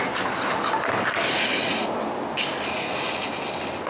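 Paper and yarn being handled in hand sewing: the sheet rustles and taps lightly, and yarn is drawn through a stitching hole in the paper with a soft hissing rasp lasting about a second, starting about a second in.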